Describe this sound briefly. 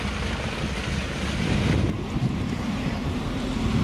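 Lockheed L-1049 Super Constellation's four Wright R-3350 radial piston engines running as the airliner taxis on its propellers, a loud steady drone.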